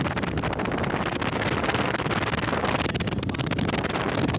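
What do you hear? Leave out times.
Loud wind buffeting on the microphone of a phone carried on a moving vehicle, over the vehicle's steady running and road noise.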